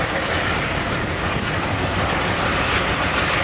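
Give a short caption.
Diesel freight locomotive passing close under power.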